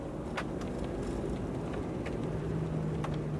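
Steady low rumble and hum of a motor vehicle, with a few faint clicks, one sharper about half a second in.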